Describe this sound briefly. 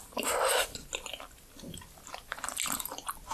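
Close-miked wet chewing and mouth sounds of beef spinal cord being eaten, in irregular smacks and clicks with a few louder bursts.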